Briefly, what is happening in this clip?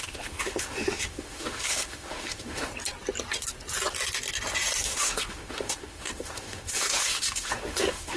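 Close-up eating sounds of people chewing crispy pata, deep-fried pork knuckle, off the bone by hand: wet chewing, lip smacks and mouth clicks.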